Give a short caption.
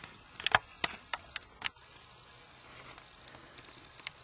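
Sharp clicks and taps of handling.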